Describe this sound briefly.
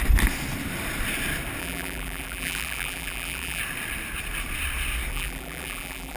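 Steady hiss of sliding over packed snow mixed with wind noise on the camera microphone during a downhill run.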